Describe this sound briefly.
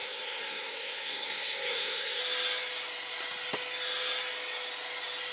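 Heat gun running steadily, a fan whine over the rush of blowing air, shrinking PVC heat-shrink film around an 18650 lithium battery pack.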